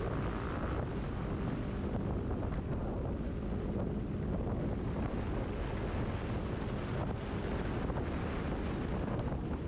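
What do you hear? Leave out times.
Steady wind buffeting on the microphone of a camera mounted on a Yamaha WR250X motorcycle riding at road speed, with the bike's single-cylinder engine running underneath.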